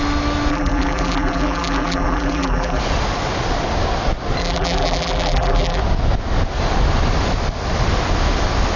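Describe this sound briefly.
Onboard sound of a Bixler RC foam plane in flight: a steady whine from its electric pusher motor over loud wind rush.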